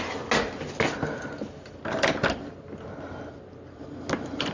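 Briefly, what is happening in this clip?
Scattered light clicks and taps from a hand handling the phone and a metal doorknob.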